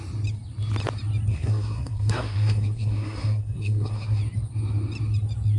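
Open-field ambience: a steady, slightly pulsing low rumble under a few faint, scattered bird chirps.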